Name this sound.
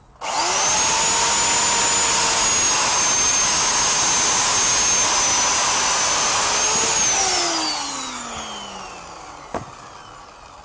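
chainsaw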